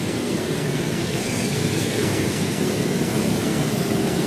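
Steady low rumble of nearby street traffic, with no single event standing out.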